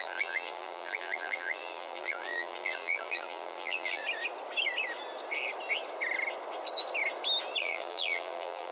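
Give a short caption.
Northern mockingbird singing a long, varied string of quick chirps and phrases over a steady background rush.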